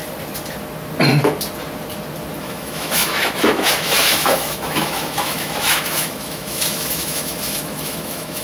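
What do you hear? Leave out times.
Handling of camera quick-release parts and a small cardboard box.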